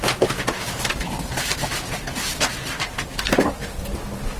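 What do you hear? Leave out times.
Cooking and food-handling sounds: scattered small clicks and knocks.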